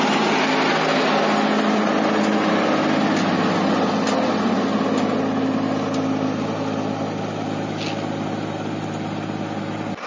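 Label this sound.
tractor engine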